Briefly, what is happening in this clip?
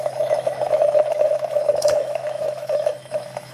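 Red-hot steel plunged into a glass jar of oil for quenching: a click as it goes in.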